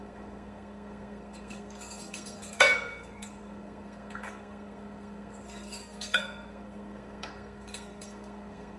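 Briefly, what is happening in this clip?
Steel measuring spoons on a ring clinking against small metal cups and tins: a few scattered sharp clinks.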